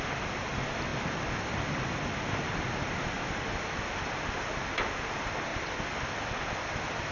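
Steady rain falling during a thunderstorm, an even hiss, with one sharp click about four and a half seconds in.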